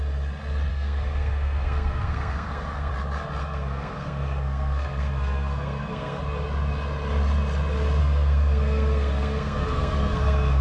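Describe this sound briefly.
A steady low engine drone with a few held tones.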